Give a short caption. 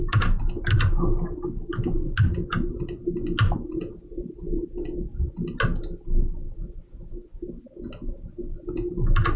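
Scattered clicks of a computer mouse at irregular intervals, some in quick clusters, over a faint steady hum.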